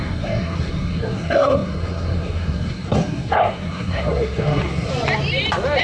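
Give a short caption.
Scattered voices of youth baseball players and spectators.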